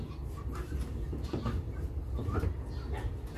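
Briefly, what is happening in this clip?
Irregular knocks and clatter from the plastic cabinet of a twin-tub washing machine being lifted and shifted, over a steady low rumble.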